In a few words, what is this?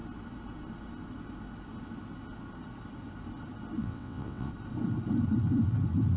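vibrating device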